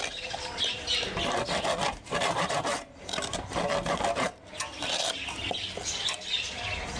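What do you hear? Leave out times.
Hand saw cutting through a bamboo tube in quick back-and-forth strokes.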